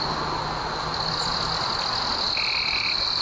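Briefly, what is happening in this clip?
Night chorus of frogs and insects: a steady high-pitched trill.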